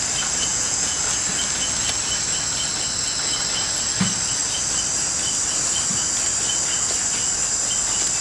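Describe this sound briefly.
A steady high-pitched chorus of insects, with a fast, even pulsing chirp running beneath it. A few brief faint knocks come at scattered moments.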